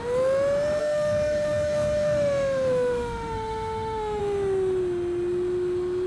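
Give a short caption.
Electric ducted fan of an 80 mm Freewing Avanti jet whining steadily in flight, its pitch following the throttle.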